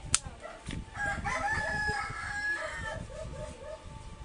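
A bird calling: one long call of about two seconds, then a run of short repeated notes.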